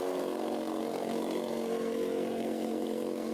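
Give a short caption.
Pulling garden tractor engine running hard and steady under load while dragging the sled. After a brief cut, an engine runs on.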